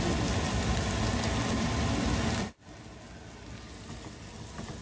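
Thick prawn masala sizzling steadily in a frying pan, cut off suddenly about two and a half seconds in, leaving only a faint hiss.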